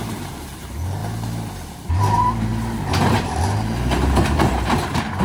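Kawasaki Mule utility vehicle's engine revving up three times as it pulls under load, towing a corrugated metal panel on a rope. From about halfway, the dragged sheet metal clatters and scrapes over the ground.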